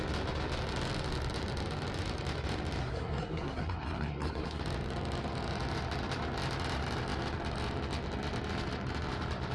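Starship SN9's three Raptor rocket engines firing during ascent, heard as a loud, steady rumble with fine crackling throughout.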